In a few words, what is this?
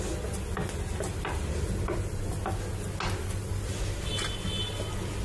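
wooden mould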